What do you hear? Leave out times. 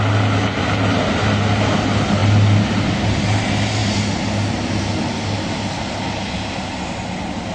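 Twin-engine turboprop plane on its takeoff roll, moving away down the runway.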